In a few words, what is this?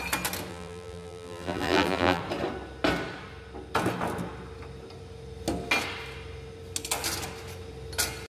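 welder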